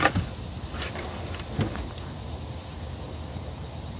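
Steady high drone of insects, with a few sharp clicks and knocks, the loudest right at the start.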